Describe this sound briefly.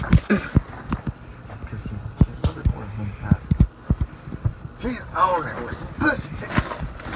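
Scattered clicks and knocks of hand work under a truck.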